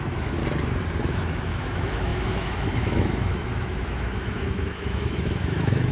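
Street traffic: passing vehicles, a motorcycle among them, a steady low rumble that swells about three seconds in and again near the end.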